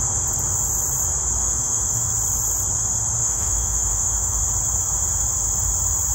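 Steady, unbroken high-pitched chorus of insects, typical of crickets.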